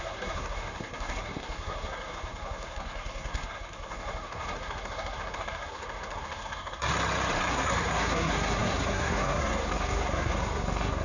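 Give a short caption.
Swaraj 960 FE tractor's three-cylinder diesel engine running steadily under load while it pulls a working rotavator through the soil.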